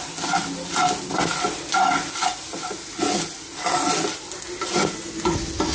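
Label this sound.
spatula stirring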